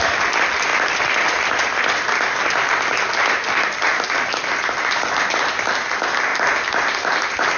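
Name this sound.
applause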